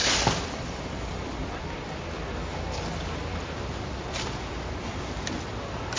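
Tap water pouring into a plastic tub of crushed ice and live mantis shrimp, a steady splashing hiss, with a louder surge just under half a second in. A few sharp clicks and splashes follow as the shrimp thrash and are picked up from the water.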